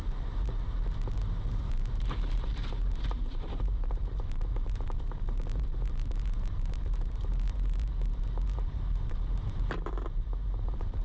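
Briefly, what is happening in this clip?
Steady, loud low rumble of road and engine noise inside a car's cabin while driving on snow-covered roads.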